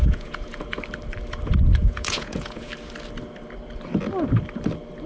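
Handling noise from gloved hands unhooking a metal microjig from a freshly landed red grouper: dull knocks and scuffs, a sharp click about two seconds in, and small clicks of the lure and hooks throughout. Near the end come a few short tones that bend in pitch.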